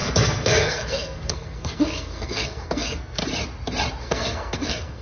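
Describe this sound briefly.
Farrier's hoof rasp filing a horse's hoof wall.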